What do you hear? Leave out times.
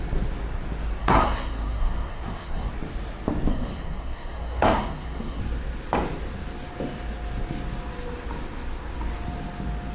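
Whiteboard eraser rubbing back and forth across a whiteboard, wiping it clean, with a few sharp knocks along the way.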